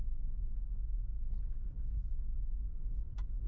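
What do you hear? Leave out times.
A vehicle driving along a dirt track: a steady low rumble of engine and tyres, with scattered clicks and knocks.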